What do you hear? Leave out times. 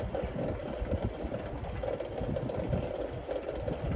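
Riding noise from a bicycle: a steady hum with wind buffeting the microphone in gusts.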